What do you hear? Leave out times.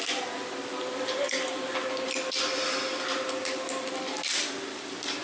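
Fingers pulling apart a cooked prawn in a thick curry gravy: wet, sticky squishes with a few sharp crackles of shell breaking.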